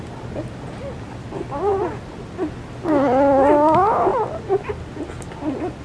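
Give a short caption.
Newborn Catahoula leopard dog puppies squeaking and whimpering in short, high cries.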